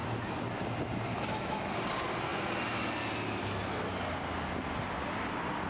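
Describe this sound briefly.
Busy street traffic, with the engines of city buses running as they pull away.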